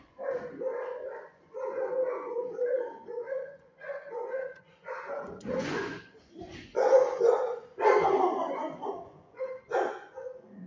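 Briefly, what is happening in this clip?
A dog barking repeatedly in a string of pitched barks with short gaps.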